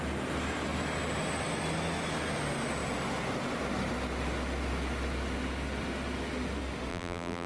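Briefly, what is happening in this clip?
A train at a station platform: a steady low rumble from the train.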